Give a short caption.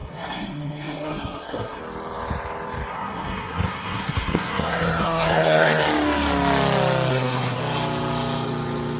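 Valach 420 petrol engine of a large-scale Yak 54 model aerobatic plane running in flight, its pitch rising and falling as the plane manoeuvres overhead.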